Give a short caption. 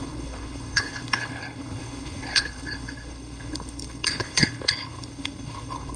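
Metal spoon clinking against a ceramic mug while scooping through apple crisp: about half a dozen sharp clinks at uneven intervals.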